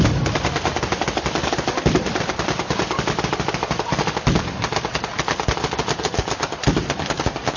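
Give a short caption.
Batteria bolognese, a ground-level firework battery of firecracker chains going off: a continuous rapid volley of sharp bangs.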